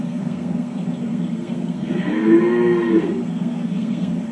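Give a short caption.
Holstein calves mooing in their pens.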